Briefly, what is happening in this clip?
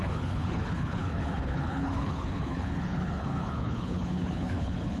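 Tomorrowland Transit Authority PeopleMover car rolling along its elevated track, a steady low rumble, with faint wavering tones over it.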